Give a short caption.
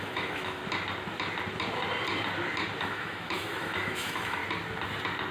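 Silicone spatula stirring sugar and water in a stainless steel pan, making many light, irregular ticks and scrapes against the metal as the sugar dissolves.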